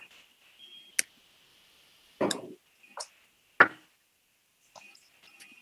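A few scattered clicks and soft knocks, about five in all, the loudest a dull knock about two and a half seconds in, over faint room tone on a video-call line.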